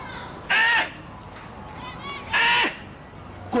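A bird cawing: two loud calls, each about a third of a second long and about two seconds apart.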